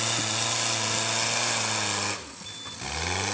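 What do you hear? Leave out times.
Mahindra backhoe loader's diesel engine working as the machine pushes loose soil with its front bucket, its speed rising and falling again and again as the throttle is worked.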